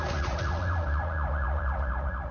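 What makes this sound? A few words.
siren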